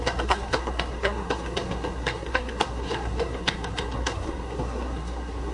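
Hand screwdriver turning a screw into the metal front plate of a Super 8 film projector: a run of small irregular clicks and ticks, several a second, thinning out in the last second or so.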